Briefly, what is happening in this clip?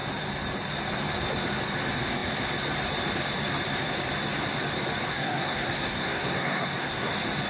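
Vertical band sawmill running, its blade ripping lengthwise through a long squared timber beam.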